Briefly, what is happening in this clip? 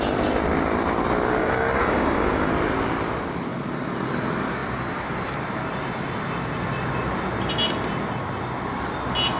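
Boeing 777-300ER's twin GE90 turbofans at takeoff power.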